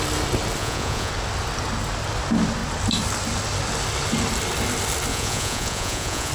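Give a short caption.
Palm-fruit batter fritters deep-frying in hot oil in a wide aluminium karahi: a steady sizzle as fresh spoonfuls of batter go in.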